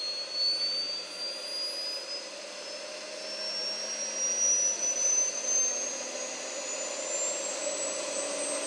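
Small gas turbine engine of a Hoss Fly Turbine bar stool running, its high whine climbing steadily in pitch as it spools up. A rushing roar underneath grows louder.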